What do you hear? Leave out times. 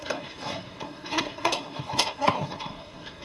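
Screwdriver turning the lid screw out of a Logic 4 alarm panel's metal case: faint scraping clicks and ticks.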